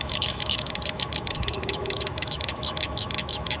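Click-and-pawl fly reel being wound, giving a fast, even ticking of about ten clicks a second.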